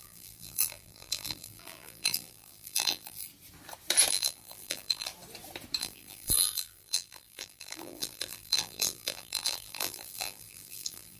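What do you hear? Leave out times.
Irregular metal clinks and clicks of spanners and steel parts being handled on a tractor differential case with its crown wheel.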